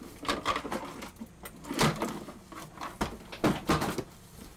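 Handling noise: a string of irregular knocks and clunks as objects are picked up and moved about. There is no steady motor sound.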